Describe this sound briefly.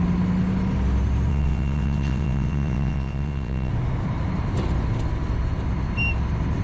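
Cummins ISX diesel engine of a 2008 Kenworth W900L semi truck running under way, heard inside the cab as a steady low drone with road noise.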